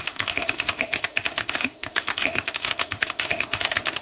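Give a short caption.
Steady, fast typing on a Vortexseries VX5 mechanical keyboard with factory-lubed Outemu Brown tactile switches and PBT keycaps: a dense stream of key clacks broken by a few brief pauses.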